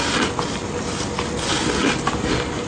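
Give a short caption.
Chopsticks clicking against a plastic bowl and ice blocks coated in matcha and milk powder.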